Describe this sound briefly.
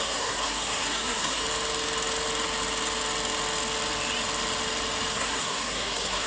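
Juki DDL-8700 industrial lockstitch sewing machine heads on a hair wefting machine, running steadily as they stitch hair into a weft, with a steady motor hum.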